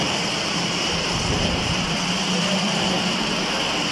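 Milling machine running steadily while its disc cutter mills the thread of a steel worm shaft: a constant hum with a hiss over it.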